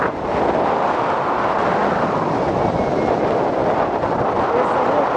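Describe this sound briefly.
Wind rushing over the microphone of a camera on a tandem paraglider in flight, a steady rush of airflow.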